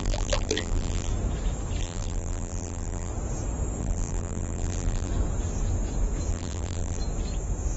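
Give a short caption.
Steady high trilling of insects.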